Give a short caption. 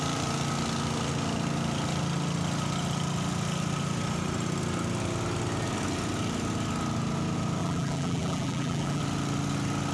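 An engine running steadily at an even idle during fresh-water pumping from a tanker truck into a ship.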